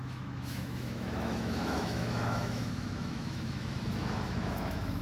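1984 Suzuki DR100's small single-cylinder four-stroke engine idling steadily, a little louder after about two seconds.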